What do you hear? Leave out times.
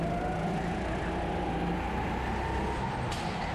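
Sodi 270cc four-stroke kart engine running under load.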